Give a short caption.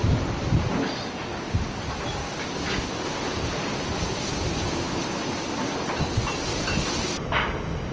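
Storm at sea: a loud, steady roar of wind and breaking waves.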